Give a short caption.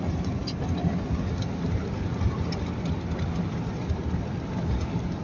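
Pickup truck driving along a country road, heard from inside the cab: a steady low engine and tyre rumble, with a few faint ticks.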